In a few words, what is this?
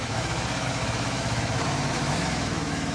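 car engine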